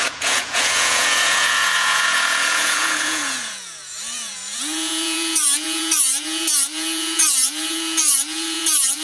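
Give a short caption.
Cordless power tools at work.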